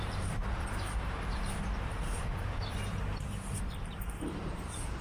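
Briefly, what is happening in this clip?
Outdoor city ambience heard while walking: a steady low rumble with short high ticks scattered irregularly throughout.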